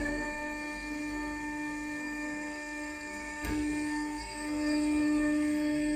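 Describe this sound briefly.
Falach 70 hydraulic briquetting press running as it compresses wood waste into briquettes: a steady pump hum.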